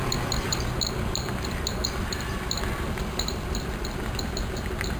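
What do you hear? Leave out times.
Cattle hooves walking on a paved road.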